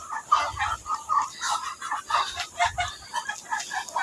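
Small flock of yard poultry calling softly: a run of short, irregular notes, several a second.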